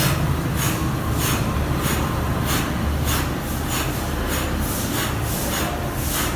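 A man blowing his breath out sharply in a steady rhythm, about three short forceful exhales every two seconds, in time with his arm swings during a warm-up exercise.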